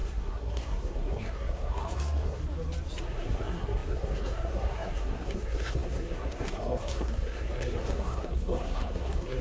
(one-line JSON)
{"title": "l'viv, prospekt svobody - police et chants de noël", "date": "2013-01-15 22:56:00", "description": "Prospekt svobody. Traditionnal chants, ukrainian language\nSingers gather during the period of christmas to share their chants with the population. They walk back and forth on the square, on the melted crispy snow", "latitude": "49.84", "longitude": "24.03", "altitude": "278", "timezone": "Europe/Kiev"}